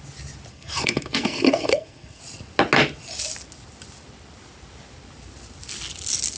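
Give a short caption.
Several short bursts of plastic handling and small beads and sequins being tipped onto a tray of slime, with quiet gaps between.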